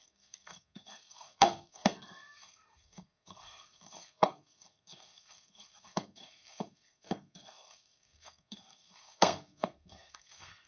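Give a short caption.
Bare hands kneading and squeezing a spiced mashed-potato mixture in a bowl: soft squelching and rustling, broken by irregular sharp knocks, a handful of them much louder than the rest.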